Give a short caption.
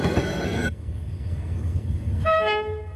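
Diesel passenger train.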